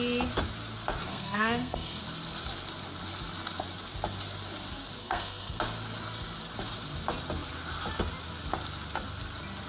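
Wooden spatula stirring egg, pork and tomato in a frying pan over a steady sizzle, with scattered knocks of the spatula against the pan, the two loudest a little past halfway.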